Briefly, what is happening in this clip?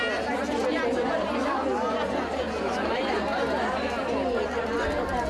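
Crowd chatter: many people talking at once in the street.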